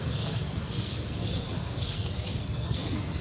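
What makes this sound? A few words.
animal call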